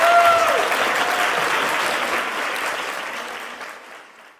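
Applause: a crowd clapping and cheering, with a short whistle in the first second, fading out near the end.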